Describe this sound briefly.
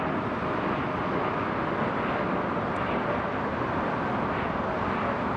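Boeing 787 jet airliner climbing out after takeoff, its engines giving a steady rushing noise with a faint steady tone that fades during the first part.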